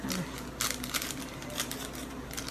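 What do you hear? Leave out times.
Small instant-ramen seasoning sachets being torn open and crinkled by hand.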